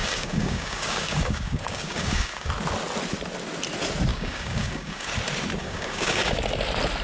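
Dry cattail stalks rustling and crunching as someone pushes through them on foot, with one sharp knock near the end.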